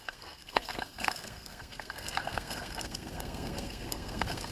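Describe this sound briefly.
Enduro mountain bike descending a rocky dirt trail, heard from a camera on the rider: tyres crunching over dirt and stones, with the chain and frame rattling in many sharp clacks over rocks and roots.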